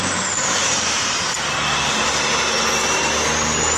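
Steady machine hum and hiss with a faint high whine that dips in pitch and slowly climbs back, and a single short click about one and a half seconds in.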